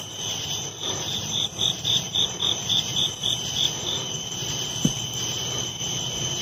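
Night insect chorus of crickets trilling steadily at a high pitch. A nearer cricket chirps about four times a second for roughly three seconds, and one sharp tap comes about five seconds in.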